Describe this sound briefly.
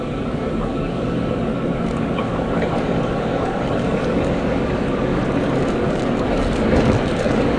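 Steady road noise inside a moving car: tyre and engine rumble while driving at road speed.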